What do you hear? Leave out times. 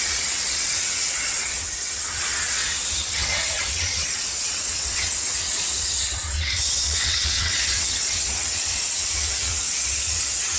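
Steam jet gun of a diesel-heated steam cleaner spraying steam at up to 16 bar: a steady, loud hiss that starts as the gun is opened, with a low hum underneath.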